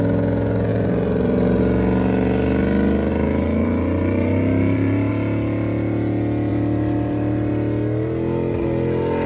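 Pickup truck's engine held at high revs through tyre smoke, its pitch sagging in the middle and climbing again over the last few seconds.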